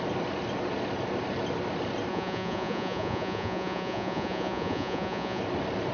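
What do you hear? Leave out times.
Daimler/Detroit Diesel DD13 engine of a 2017 MCI J4500 coach heard from inside the cabin, idling steadily while the coach stands still.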